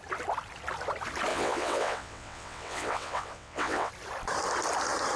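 Water splashing in several uneven swells as an orca breaches and crashes back into a pool, then a steady trickle of shallow creek water from about four and a half seconds in.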